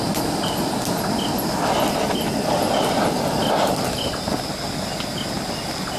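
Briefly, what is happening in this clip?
Crickets chirping in a steady chorus.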